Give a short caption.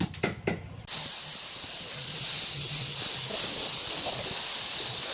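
Handheld angle grinder with a sanding disc running steadily against a solid-wood tabletop, its motor giving a thin, slightly wavering high whine over the sanding noise.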